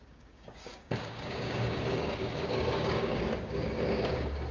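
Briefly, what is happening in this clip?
Pickup truck with a snowplow blade working close by: a steady low engine drone mixed with a scraping, noisy rush as the blade pushes snow on the driveway.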